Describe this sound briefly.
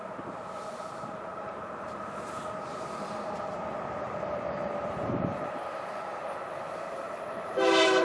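Union Pacific diesel freight locomotives approaching, their running sound growing steadily louder.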